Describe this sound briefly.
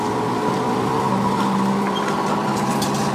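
Heavy construction machinery engines running steadily.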